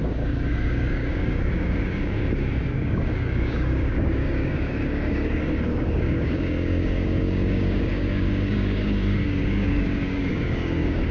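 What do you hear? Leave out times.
Honda CRF250 dirt bike's single-cylinder four-stroke engine running under way, its revs rising and falling repeatedly.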